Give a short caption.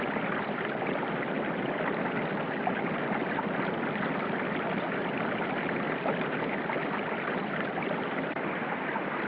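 River water rushing over rapids, a steady even rush with no pauses.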